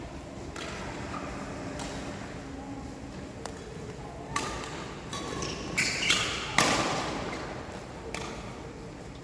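Scattered sharp knocks and short squeaks ringing in a large badminton hall over low background noise and faint voices; the loudest knock comes about six and a half seconds in.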